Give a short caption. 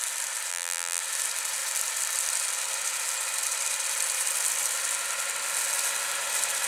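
John Deere 7310R tractor ploughing with a seven-furrow Kverneland BE 100 plough as it passes close by, its engine running under load.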